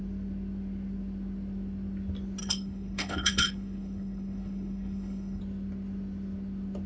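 A few sharp clinks of ceramic bowls being moved and set down, clustered about two to three seconds in, with one faint click near the end, over a steady low hum.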